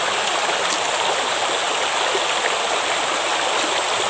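Creek water running, a steady rushing hiss, with one brief click about a second in.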